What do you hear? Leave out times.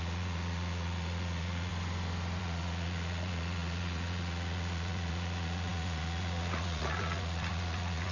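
Stump grinder's engine running steadily at high speed, its note shifting slightly a few times as the load changes.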